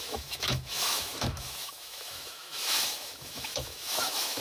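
Plastic dashboard trim being worked by hand: about four sharp plastic clicks, the loudest near the end, with soft rustling and scraping between them.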